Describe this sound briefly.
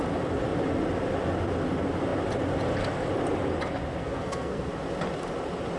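Toyota 4Runner's engine running at crawling speed as the truck creeps along a rocky trail.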